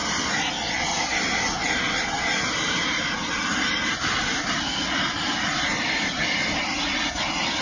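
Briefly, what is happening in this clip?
Blue Point compressed-air vacuum running loud and steady, a rushing hiss as it sucks debris out of an engine's valley. Its tone shifts now and then as the nozzle moves.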